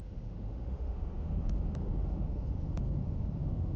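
Low rumble of a car driving, engine and road noise heard from inside the cabin through a cheap dash camera's microphone, growing louder over the first second and a half. A few faint ticks come in the second half.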